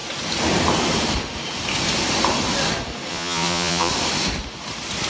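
MG-HC double-wall paper cup making machine running: a loud, steady hiss that swells and dips in a regular cycle about every one and a half seconds, with a light tick at each cycle.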